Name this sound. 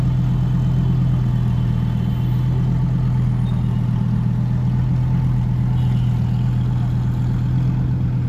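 engine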